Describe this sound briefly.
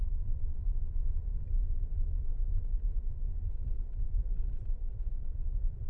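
Steady low rumble of a Ford EcoSport on the move, engine and road noise, with a few faint clicks.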